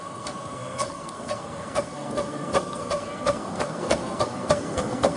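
7¼-inch gauge miniature steam train, the River-class 2-4-2 No.1 'Afon Glaslyn', pulling away past with passengers: a regular clacking that quickens as it gathers speed, over a steady high tone and a rising rumble.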